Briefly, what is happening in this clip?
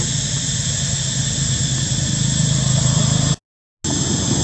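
Steady high-pitched outdoor background drone with a low hum beneath it and a few faint short calls early on.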